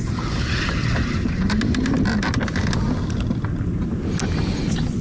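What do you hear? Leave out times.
Steady low rumble of a boat on open water, with wind on the microphone.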